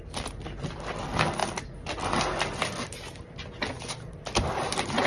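Diamond painting canvas being smoothed flat by hand to work out air bubbles: irregular light rustling and crinkling of its plastic cover film, with scattered small clicks.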